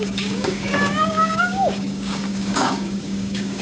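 A child's drawn-out, wordless whining cry, rising in pitch and then dropping off, followed about a second later by a sharp knock.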